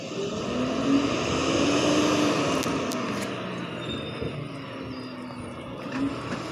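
Garbage truck's diesel engine running, rising in pitch and loudness for a couple of seconds and then settling back.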